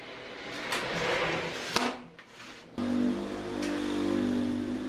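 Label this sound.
wooden boards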